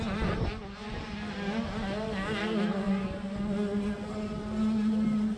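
Motocross bike engine idling with a steady, even hum, swelling a little louder about two-thirds of the way through.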